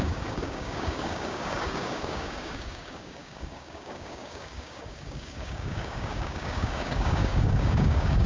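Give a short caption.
Wind buffeting the microphone while skiing downhill, with skis hissing and scraping over packed snow.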